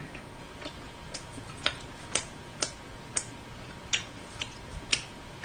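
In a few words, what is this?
chewing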